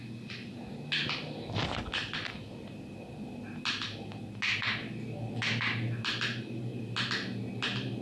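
Handling noise from a hand moving a glass jar of Christmas lights: irregular soft rustles and scrapes with a few sharp clicks about one and a half seconds in, over a faint steady hum.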